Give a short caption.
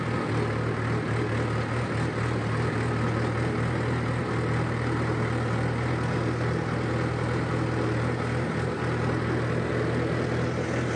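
Mahindra tractor's diesel engine running steadily while the tractor drives along, heard close up from the driver's seat as a deep, even drone.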